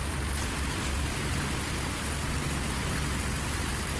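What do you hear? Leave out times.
Steady, even rush of a fast-flowing river.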